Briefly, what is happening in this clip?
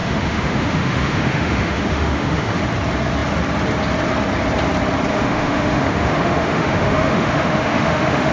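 Haitian XL200 rollover car wash machine running: its soft brushes spin against a car under water spray, giving a steady rain-like hiss. A faint steady machine hum runs underneath.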